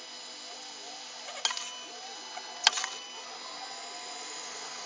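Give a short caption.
Foam block pushed through a hot-wire foam cutter: a faint steady hum, the foam squeaking as it slides over the wooden base, and scattered sharp knocks as the cut pieces are handled and set down.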